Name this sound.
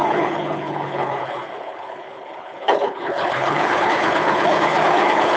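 forklift engine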